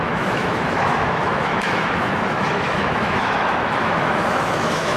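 Ice hockey game noise in an indoor rink: a steady wash of spectator and on-ice noise, with a few faint clacks.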